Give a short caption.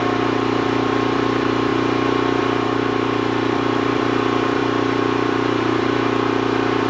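Toro Dingo mini skidsteer's engine running steadily while its hydraulics drive a log splitter ram.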